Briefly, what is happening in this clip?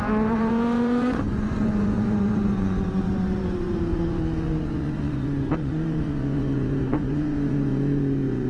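2021 Kawasaki ZX-10R's inline-four through an SC-Project exhaust.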